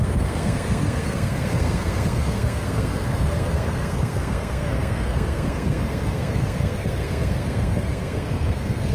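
Small ocean waves breaking and washing up onto a sandy beach: a steady rush of surf.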